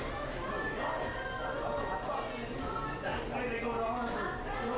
Appleton, WI, USA - Café
The sounds of the café during the dinner rush. The muzak starts immediately, at 0:25 you hear chair or table scrapes. At around 0:41, the background sound changes.
28 October